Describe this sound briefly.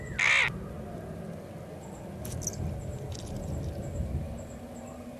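Thunder rumbling.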